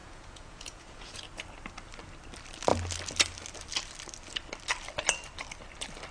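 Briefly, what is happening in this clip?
Close-miked chewing of spicy braised pig's trotter (bul-jokbal).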